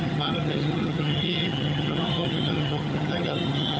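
A man speaking in Telugu over a steady background of street noise.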